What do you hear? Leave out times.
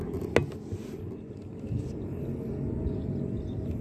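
Handling noise from a rifle and its scope-mounted camera as they are moved and panned.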